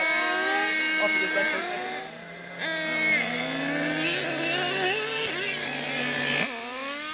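Several RC model cars' motors whining together, the pitches holding steady, then rising and falling as the cars speed up and slow down, with one sharp drop and climb about six and a half seconds in.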